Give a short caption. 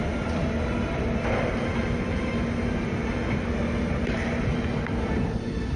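Treadmill running at walking pace: a steady low motor hum and belt rumble.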